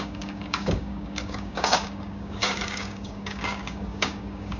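A handful of irregular plastic clicks and knocks from a cordless power tool's battery pack being worked in its mount, where it sits loose. A steady low hum runs underneath.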